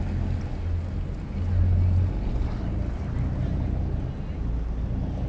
Seahouses breakwater, UK - Foghorn ... Seahouses ...
Foghorn ... Seahouses harbour ... air powered device ... attached to the only hexagonal light house in the country ... allegedly ..? pub quizzers please note ... open lavalier mics clipped to base ball cap ...
September 2017